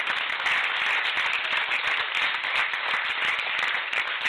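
Audience applauding with dense, steady clapping, the cast on stage clapping along.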